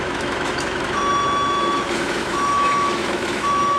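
Caterpillar forklift's backup alarm beeping, three long beeps about a second and a half apart, over the forklift's engine running.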